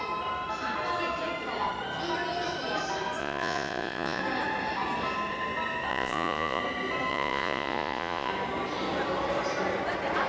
Akihabara Tokyo - Shopping mall.
Walking through a shopping mall in Akihabara - Electric Town.
Recorded with Olympus DM-550